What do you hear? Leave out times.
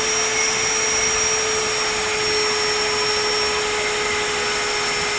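Vevor magnetic drill running an annular cutter through a steel truck frame rail, its motor giving a steady whine. The pitch sags and recovers a few times as the cutter bites under load.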